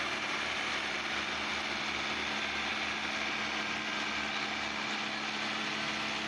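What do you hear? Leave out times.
Diesel tractor engines running steadily as they haul a loaded sugarcane trolley up a ramp.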